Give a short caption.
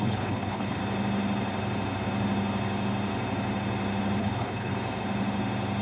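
Daewoo DWD-FT1013 front-loading washing machine on its 1000 rpm spin: a steady motor hum and whine as the drum spins fast.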